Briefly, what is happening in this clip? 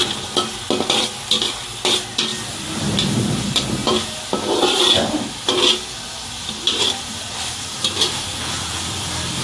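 Food frying and sizzling in a wok while a spatula stirs it, scraping and clacking against the pan in irregular runs.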